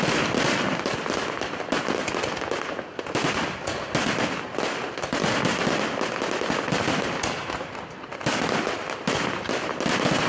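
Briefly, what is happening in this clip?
Aerial fireworks going off in a dense, continuous barrage of rapid bangs and crackling, swelling louder in several stretches.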